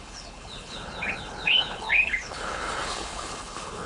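A bird calling: a quick run of about ten short notes, each sliding down in pitch, over about two seconds, the last few louder.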